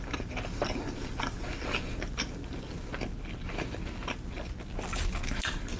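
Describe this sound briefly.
Close-miked chewing of a loaded club sub sandwich: wet chewing with repeated sharp crunches.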